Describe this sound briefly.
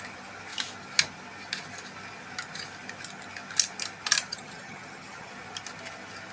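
Irregular sharp clicks and light knocks as small oval loudspeakers and parts are picked up and handled, over a steady low hum.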